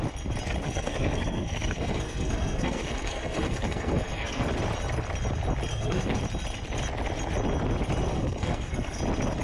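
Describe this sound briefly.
Gravel bike speeding downhill: its wide 650b Maxxis tyres rattle over a rocky dirt trail while wind rushes over the microphone.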